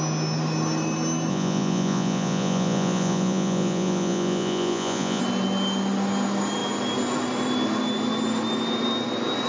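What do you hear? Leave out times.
Eurocopter SA-332L1 Super Puma's Turbomeca Makila turboshaft engines spooling up during start, heard from the cockpit: a loud turbine whine with several tones rising slowly and steadily in pitch over a continuous rush.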